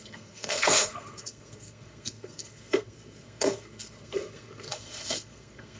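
Handling noises as items are set into a gift basket: soft rustling and a few light clicks and taps, the loudest about a second in, then four smaller ones spread over the next few seconds.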